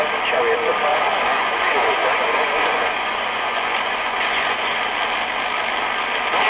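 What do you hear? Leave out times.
CB radio receiver hissing with steady band static, a faint, garbled distant voice wavering under the noise.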